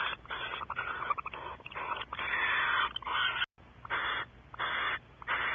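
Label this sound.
owl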